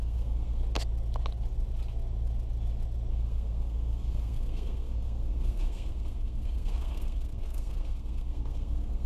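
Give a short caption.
Steady low rumble of a Volvo B9TL double-decker bus running, its diesel engine and road noise heard from inside the bus.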